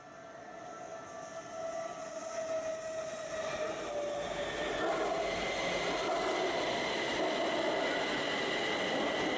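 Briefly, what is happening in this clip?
Kaohsiung MRT Red Line metro train pulling into an elevated station.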